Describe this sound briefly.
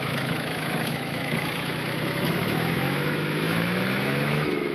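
Massey Ferguson 241 DI tractor's diesel engine running as the tractor drives.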